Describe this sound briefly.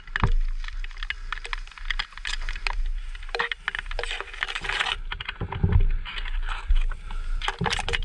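Tall dry grass rustling and crackling as a person pushes through it on foot, with footsteps and irregular snapping of stems against the body and gear.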